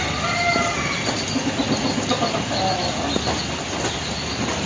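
Gamecock chickens giving a few short, soft calls, with a steady hiss of falling rain behind them.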